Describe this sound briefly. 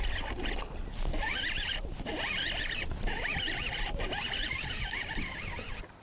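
Fishing reel cranked fast against a hooked bass on a bent rod, a wavering whirring whine in short runs of turns with brief pauses, over a low rumble.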